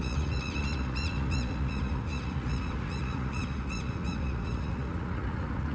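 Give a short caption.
Steady rumble of an Airbus A320's jet engines as the airliner taxis.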